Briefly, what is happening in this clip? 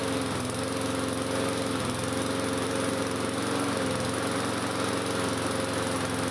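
Briggs & Stratton 3.5 hp single-cylinder four-stroke lawn mower engine running steadily at a constant speed after a drill-powered start.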